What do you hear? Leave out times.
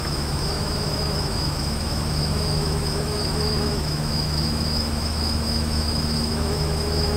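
A steady, high, pulsing insect chorus over a low steady rumble.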